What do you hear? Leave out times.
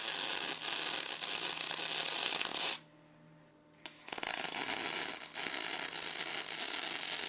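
Electric arc welding on aluminium tube, a crackling hiss that comes and goes with the arc.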